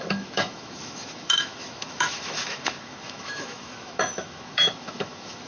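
Steel four-way (cross) lug wrench clinking against lug nuts as it is fitted and turned to loosen them: about eight sharp metallic clinks at uneven intervals, a few with a brief ring.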